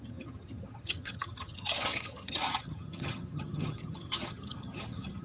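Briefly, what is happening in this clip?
Close-miked eating: wet chewing of dal and rice eaten by hand, broken by irregular crisp crunches and snaps of papad and bites of raw green chilli.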